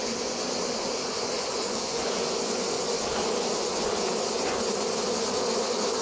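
Honeybees buzzing steadily in and around an open nuc box that is crowded with a strong colony.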